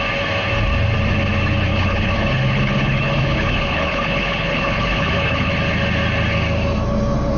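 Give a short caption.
Haas TL-2 CNC lathe spindle turning an unbalanced hydraulic swivel part at about 300 rpm, with a steady machine whine and a low rumble.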